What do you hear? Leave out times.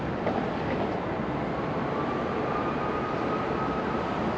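An emergency vehicle's siren wailing in slow rising and falling sweeps over street noise. The sound jumps abruptly a few times.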